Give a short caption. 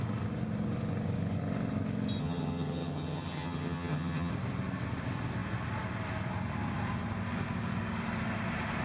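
Interstate traffic: a steady stream of motorcycles and some cars passing on the highway, engines running and tyres humming, with engine notes sliding in pitch as they go by.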